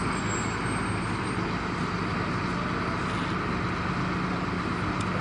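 A parked heavy truck's engine idling with a steady low hum, mixed with road traffic noise.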